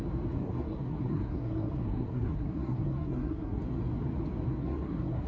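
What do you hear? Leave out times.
Steady cabin noise of a Boeing 737-900ER in descent: an even, unchanging rumble of its CFM56-7B engines and the airflow, with a faint steady high tone above it.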